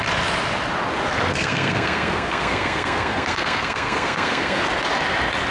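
Ice hockey game in an arena: a steady wash of rink noise broken by a handful of sharp knocks spread a second or two apart.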